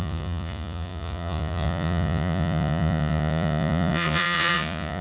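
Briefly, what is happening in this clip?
Diesel engines of classic lorries running and revving as they drive off.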